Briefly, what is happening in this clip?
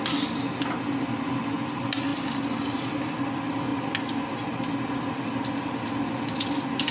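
A steady kitchen hum, with a few light clicks of a metal spoon against a stainless steel pot as raw rice is stirred in water.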